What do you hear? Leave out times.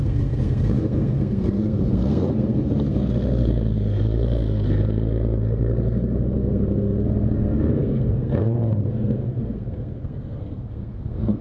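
Dodge Ram SRT-10's 8.3-litre V10 running loudly close by, revved several times.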